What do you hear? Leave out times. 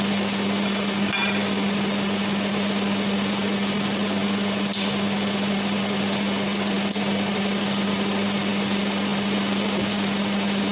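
Steady low appliance hum throughout.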